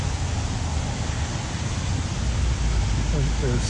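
Wind on the microphone: a steady rushing noise with an uneven low rumble.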